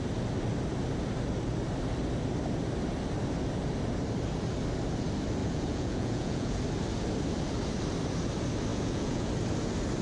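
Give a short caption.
Steady rushing wind buffeting the camera microphone, loud and even throughout, with no distinct events.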